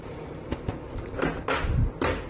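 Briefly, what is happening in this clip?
Small plastic 1/6-scale figure parts being handled and set down on a tabletop.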